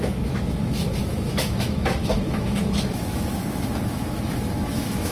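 Steady low rumble inside the cabin of a parked Airbus A340-500 airliner, with scattered light clicks and knocks.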